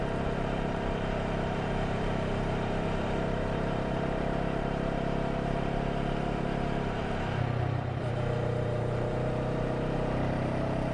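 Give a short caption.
Honda Rebel 500's parallel-twin engine running steadily under way.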